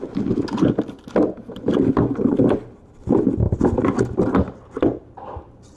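Cardboard boxes being handled: a shipping case slid apart and small Topps Tier One hobby boxes knocked and scraped against each other as they are lifted out and stacked, giving a run of light knocks and short cardboard scrapes.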